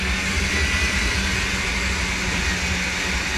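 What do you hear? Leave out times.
Snowmobile engine running at speed, with a heavy low rumble under a steady engine note.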